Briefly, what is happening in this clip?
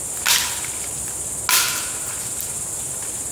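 Large chopping knife striking wood.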